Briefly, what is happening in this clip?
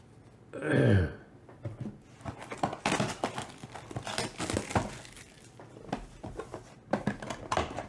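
Hands tearing open foil trading-card pack wrappers and handling a cardboard card box, with irregular crinkling and rustling throughout.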